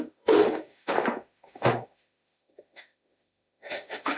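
Four short thunks in the first two seconds as small cardboard boxes of winch parts are handled and set down. Near the end, softer scratching as a knife slits the tape on a box.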